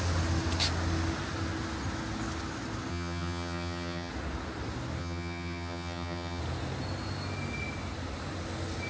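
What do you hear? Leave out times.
Street traffic: road vehicles running and passing.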